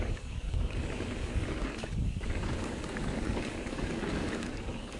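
Wind buffeting an action camera's microphone as a mountain bike rolls fast down a dirt trail, with tyre noise and scattered clicks and rattles from the bike.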